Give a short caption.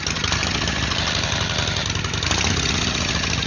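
Harley-Davidson Shovelhead air-cooled V-twin idling steadily with an uneven, loping beat.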